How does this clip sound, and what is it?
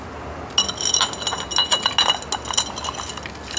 Sound effects > Objects / House appliances
Botellas cristal chocando
Percussive sound of glass bottles clinking.
field, Vaparaiso, America, recording